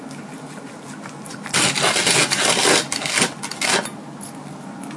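A knife sawing through a quiche baked in a toasted sliced-bread crust. It makes a run of crisp crunching and scraping strokes against the metal tart tin and the plate, starting about two seconds in and lasting about two seconds.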